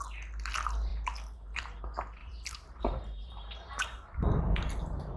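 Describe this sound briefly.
Close-up eating sounds: wet squishing and smacking as rice and curry are mixed and eaten by hand from steel plates, with many sharp little clicks.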